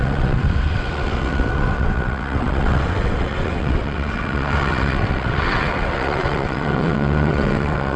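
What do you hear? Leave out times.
Open-top double-decker bus running along a road, heard from its open upper deck: a steady engine and road drone with wind buffeting the microphone and a faint whine that drifts slightly in pitch.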